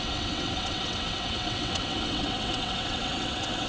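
Live steam miniature locomotive giving off a steady hiss of steam, with a faint steady tone underneath and a few light clicks.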